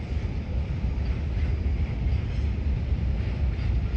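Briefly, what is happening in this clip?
Double-stack container freight wagons rolling past on the rails: a loud, steady rumble of wheels on track.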